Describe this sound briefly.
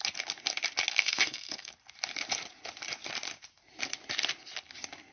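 Magic: The Gathering trading cards being handled and flipped, with scattered soft clicks and slides of card against card.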